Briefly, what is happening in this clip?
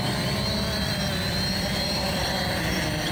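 FIMI X8 SE quadcopter's propellers and motors humming steadily, the pitch wavering a little, as the drone descends to land on its automatic emergency return (failsafe). Short low thumps of wind hit the microphone now and then.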